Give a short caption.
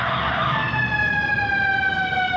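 Emergency vehicle siren on a street.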